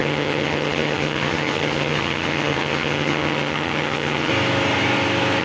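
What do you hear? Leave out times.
Steady mechanical hum and whir of a running motor, even and unchanging throughout.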